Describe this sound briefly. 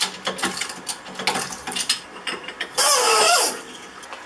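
Metal clicking, clinking and scraping as small transformers are broken apart for their copper windings.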